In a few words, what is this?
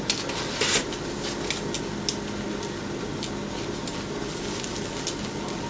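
bread tearing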